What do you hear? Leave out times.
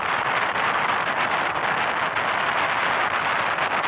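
Steady rush of wind and water spray from fishing boats running fast, with no clear engine note standing out.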